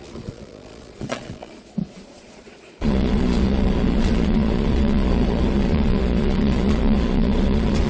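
Parked coach bus idling, heard from the front seat inside the cabin: a steady low engine hum with a droning tone that starts abruptly about two and a half seconds in. Before it, only a few faint knocks.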